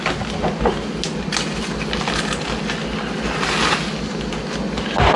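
Zip-top plastic bags being handled: a few faint ticks and rustles, then a short burst of loud plastic crinkling about five seconds in.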